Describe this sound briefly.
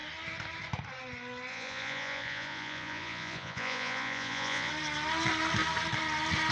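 Fiat Punto GT's 1.6-litre 16-valve four-cylinder engine accelerating hard through the gears.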